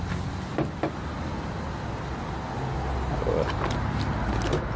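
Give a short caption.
Low rumble of a car running, growing slowly louder.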